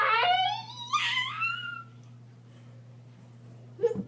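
A child's high-pitched wail, wavering and gliding up in pitch, that stops about two seconds in.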